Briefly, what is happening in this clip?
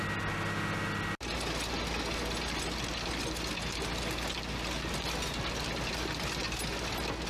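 Farm machinery engine running steadily, with a thin high whine over the engine note.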